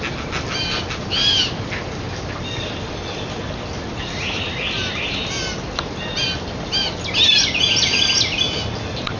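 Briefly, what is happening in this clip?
Blue jays calling.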